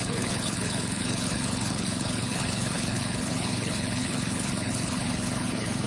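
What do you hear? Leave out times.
A small engine running steadily at one even pitch, with no change in speed.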